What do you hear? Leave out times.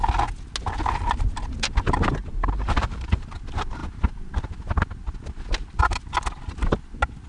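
Irregular clicks, knocks and clatter of metal parts, wiring and hand tools being handled on a workbench while an aluminium laser chassis is dismantled.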